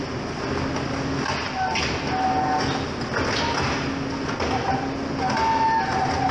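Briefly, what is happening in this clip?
A JCB 535-95 telehandler's diesel engine running while its hydraulic concrete mixer bucket turns and discharges concrete down its chute, with repeated clanks and knocks throughout.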